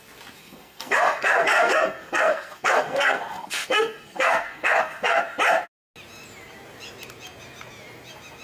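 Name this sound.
dog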